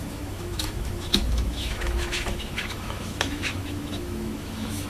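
Oracle cards being slid and moved by hand on a cloth surface: soft, faint scraping and rubbing of card stock with a few light taps.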